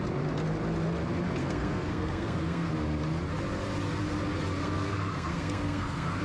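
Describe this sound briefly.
Outboard motors on racing aluminium dinghies revving hard.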